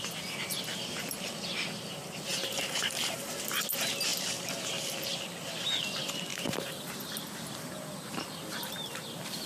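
Westie puppies playing: faint squeaky whimpers and yips over light scuffling. A sharp knock about two-thirds of the way through is the loudest sound.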